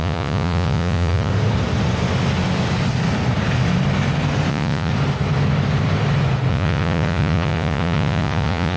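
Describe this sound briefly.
Motor vehicle engine running close by amid traffic noise, its low drone shifting in pitch.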